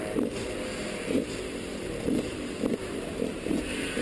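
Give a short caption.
KTM 200 EXC's single-cylinder two-stroke engine heard onboard, running at part throttle through slow traffic.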